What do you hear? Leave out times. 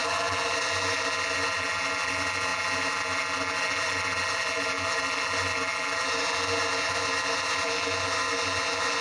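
Electric hair clipper running continuously: a steady buzz at an even level, its tone shifting slightly a few times.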